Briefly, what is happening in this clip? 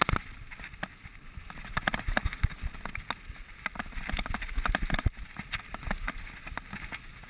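Mountain bike riding fast down a rough dirt trail: tyres crunching over dirt and loose gravel, with frequent irregular clatters and knocks as the bike jolts over the ground, over a constant low rumble.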